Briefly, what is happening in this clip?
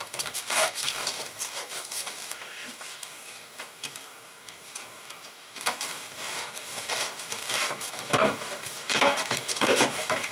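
Plastic clicks, knocks and scraping from the housing of a Lorenzetti Jet Turbo electric shower being gripped and twisted anticlockwise to open its resistance chamber.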